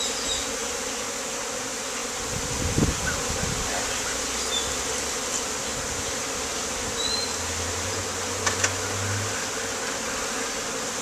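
Honey bees flying and buzzing in a dense cloud around an open hive, a steady drone, with a light knock about two and a half seconds in and two sharp clicks about eight and a half seconds in.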